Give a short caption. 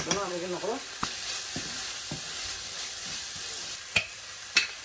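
Minced beef frying and sizzling in a non-stick pan while being stirred with a wooden spoon, with a few sharp clicks of the spoon against the pan.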